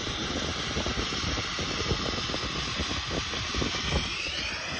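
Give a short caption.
Steady jet-like roar of a ski-slope snowmaking gun blowing snow, with wind buffeting the microphone.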